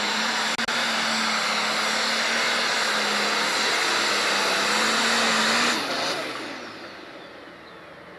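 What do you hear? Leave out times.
Pro Stock pulling tractor's turbocharged diesel engine at full throttle dragging a weight-transfer sled.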